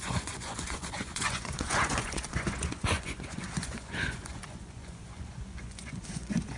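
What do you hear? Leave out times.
Irregular footfalls and scuffing on a dry dirt path as a Chinese crested dog runs and scrabbles about, with the dog panting.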